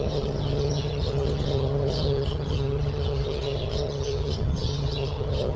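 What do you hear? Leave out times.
Many small birds chirping and twittering continuously.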